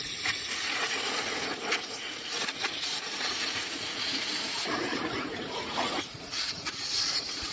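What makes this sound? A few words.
cutting torch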